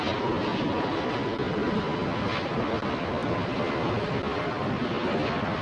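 Twin-engine jet airliner flying overhead: a steady, loud roar from its turbofan engines, with a faint steady whine above it.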